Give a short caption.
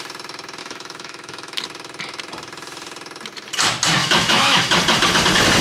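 Kioti compact tractor's diesel engine being started with the key.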